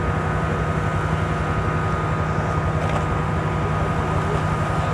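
A steady mechanical hum with an unchanging pitch, like an engine running at constant speed, over outdoor noise.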